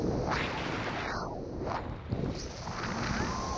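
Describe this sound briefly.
Loud, gusty wind rushing over the camera's microphone as a tandem paraglider flies through the air, with brief voice sounds now and then.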